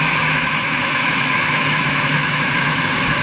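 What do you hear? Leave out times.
Airbus A320 jet engines running at taxi power.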